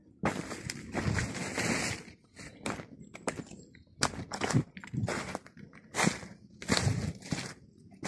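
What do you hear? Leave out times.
Footsteps crunching through dry fallen leaves and twigs on a steep woodland slope, in irregular steps.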